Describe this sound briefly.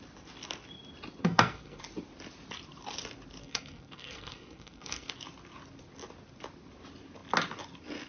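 Close-miked crunching and chewing of breaded fried chicken wings, with the crust crackling as the wings are pulled apart and bitten.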